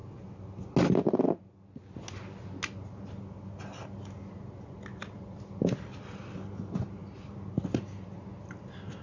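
A metal coin tossed into a cardboard box, landing with a quick clatter of several strikes about a second in. Then a few light clicks and taps as the coin is picked up and set down on a paper pad.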